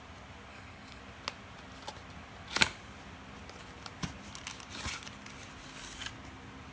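Paperboard phone-case box being opened by hand. A few light clicks and one sharper snap about two and a half seconds in, then scraping and rustling as the inner tray holding the case slides out.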